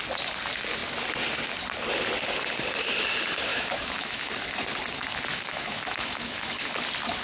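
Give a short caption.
Rain falling, with many individual drops ticking sharply on nearby surfaces over a steady hiss.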